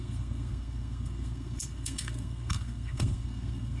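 Scattered small clicks and taps of a smartphone's display and a plastic pry pick being handled as the screen is lifted off the frame. The loudest, duller knock comes about three seconds in. A steady low hum lies underneath.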